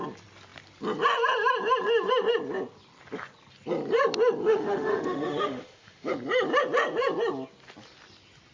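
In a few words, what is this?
dog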